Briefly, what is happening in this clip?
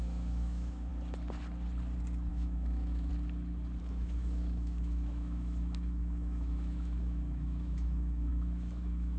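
A catamaran under way on its motor: a steady low motor hum, with water rushing along the hull.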